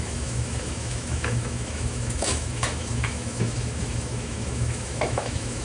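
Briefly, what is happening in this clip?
Chef's knife cutting through fresh pineapple and knocking on a wooden cutting board.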